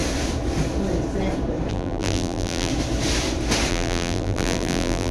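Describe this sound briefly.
Rummaging in a cardboard shipping box: rustling and handling of cardboard and packing, with several sharp knocks.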